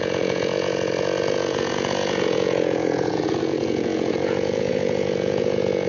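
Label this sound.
chainsaw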